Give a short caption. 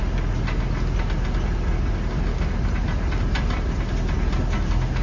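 Steady low rumble with scattered light ticks and rustling, with no clear pattern to the ticks.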